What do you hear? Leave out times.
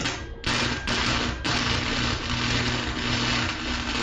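Electric welding arc sizzling as two metal plates are welded at a corner.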